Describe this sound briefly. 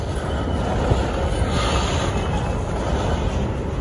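Freight train of flatcars loaded with garbage containers rolling past, wheels and cars rumbling steadily.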